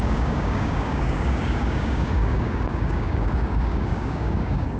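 Steady low rumble of outdoor urban background noise, with a single sharp click about three seconds in.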